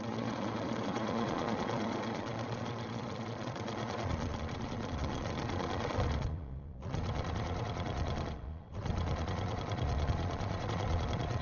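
Industrial sewing machine stitching in a fast, steady rattle, stopping briefly twice in the middle. A low rumble joins beneath it about a third of the way in.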